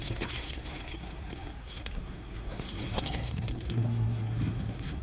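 Rustling and scuffing of clothing and dry grass as trout are handled onto a stringer, with many small clicks and taps. A faint low hum rises in the middle.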